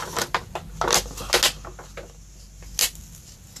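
Light clicks and taps of fingernails and fingers handling stickers and their sheet over a planner page, with three sharper clicks about one, one and a half and three seconds in.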